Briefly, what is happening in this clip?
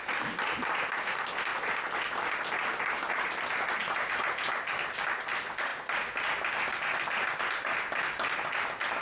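A small audience applauding: many hands clapping in a steady, dense patter that keeps up the whole time.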